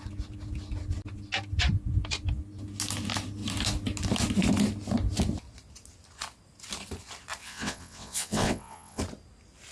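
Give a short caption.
Scissors snipping thin aluminium drink-can sheet, a run of sparse, irregular crisp clicks and crinkles.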